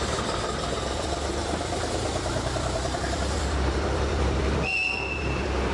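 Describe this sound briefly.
A Mercedes-Benz truck's diesel engine runs as it drives slowly past.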